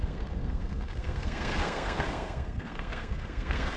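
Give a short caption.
Wind buffeting a moving camera's microphone during a downhill ski run, a steady low rumble, with repeated swells of skis scraping and hissing over the snow through the turns.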